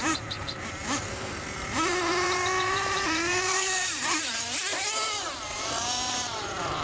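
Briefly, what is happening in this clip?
Nitro RC monster truck's OFNA .28 two-stroke glow engine with a tuned pipe, revving up and down over and over, its pitch rising and falling with the throttle as the truck is driven.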